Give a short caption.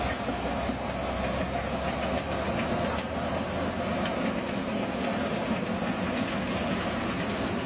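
Half-track military vehicle driving past, its engine and tracks making a steady mechanical noise.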